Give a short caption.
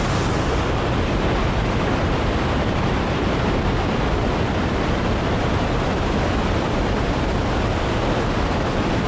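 Waterfall: a steady, loud rush of falling water.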